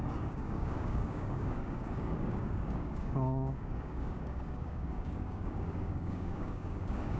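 Steady rushing wind noise on the microphone with a motorcycle's engine and road noise underneath, riding at road speed.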